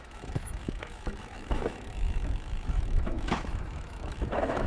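Mountain bike rattling over rough trail: scattered sharp clicks and knocks from the bike over a steady low rumble.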